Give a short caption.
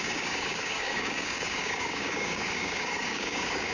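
Truck-mounted borewell rig drilling with compressed air: a steady, loud percussive hammering over the drone of the rig's engine and compressor. Water and rock cuttings are being blown up and out of the borehole.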